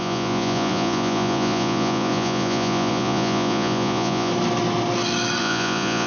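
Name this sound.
bandsaw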